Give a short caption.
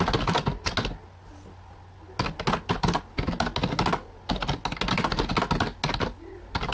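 Typing on a computer keyboard: a few scattered key clicks.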